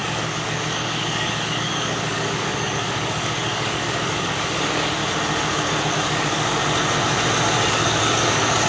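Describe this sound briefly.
State Railway of Thailand Alsthom diesel-electric locomotive running as it draws its passenger train past at close range.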